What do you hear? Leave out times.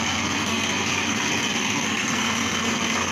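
Truck-mounted DTH water well drilling rig running under test: steady, loud machinery noise from its engine and ELGi air compressor.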